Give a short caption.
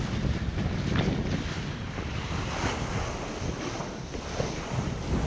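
Heavy wind buffeting the microphone over the rush and splash of sea water as a kiteboard skims fast across the surface.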